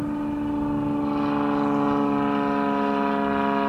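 A steady engine drone, even and unchanging in pitch, growing slightly louder, then cut off abruptly near the end.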